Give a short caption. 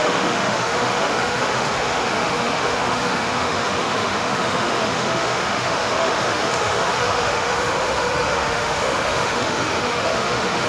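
Kubota DR575 five-row combine harvester running steadily while cutting rice, heard from inside its cab: a constant low diesel engine hum under the steady whir of the machinery.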